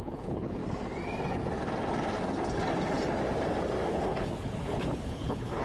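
Electric rack-railway train passing close by, its wheels rumbling and clattering on the track, swelling to its loudest midway and then easing. A short squeal comes about half a second in, and a brief high screech near the end.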